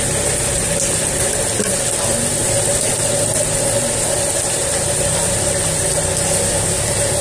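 Steady rain falling on trees and grass: an even hiss with scattered sharp taps of single drops, the loudest a little under two seconds in.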